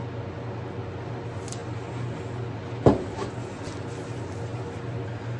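A steady low hum with one sharp knock about two and a half seconds in.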